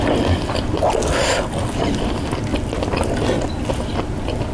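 Close-miked eating sounds: chewing, with scattered small clicks and crackles as fried fish is picked apart by hand. One sharper click comes about a second in, and it grows quieter after that.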